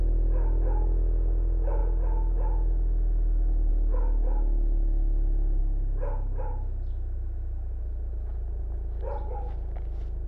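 Volkswagen Golf MK6 GTI's 2.0 TSI turbo four-cylinder idling after a cold start, heard at the stock exhaust tailpipe. About halfway through, the rumble drops and settles quieter as the cold-start fast idle comes down. A dog barks in short bursts of two to four throughout.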